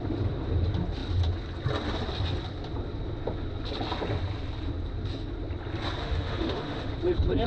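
A boat's outboard motors running steadily, a low rumble under wind and water noise, with faint voices.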